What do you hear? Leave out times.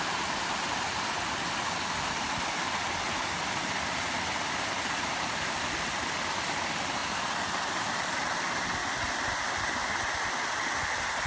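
Long-arm paddlewheel aerator running: its ten raised impellers, turned at about 120 rpm by a 3 hp electric motor through a worm-gear reducer, churn and splash the pond water in a steady rush.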